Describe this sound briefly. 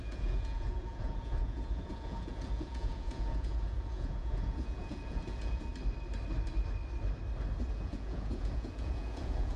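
Freight train cars rolling past, a steady heavy rumble with wheels clacking over the rail joints.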